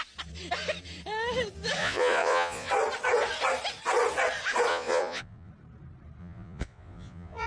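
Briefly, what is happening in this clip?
Dogs barking and yipping in quick, loud runs for most of the stretch.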